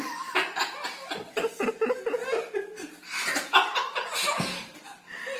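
Hearty laughter in quick runs of short laughs during rough play-wrestling.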